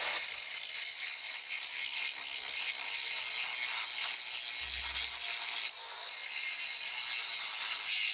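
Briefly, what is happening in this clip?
Angle grinder with an abrasive disc grinding a steel axe head: a steady, high hiss of disc on steel over the motor's whine.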